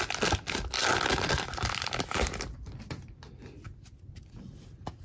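Foil wrapper of a hockey card pack being torn open and crinkled by hand, loud crackling for about the first two and a half seconds, then dying down to faint rustling as the cards are handled.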